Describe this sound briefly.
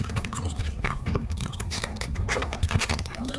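Close-miked crunching and chewing of crispy fried chicken.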